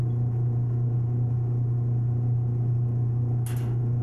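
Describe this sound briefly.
Benchtop metal lathe running with its chuck spinning, a steady low hum from the motor and spindle.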